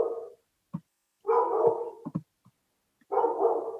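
A dog barking faintly in the background: three drawn-out barks, about a second and a half apart.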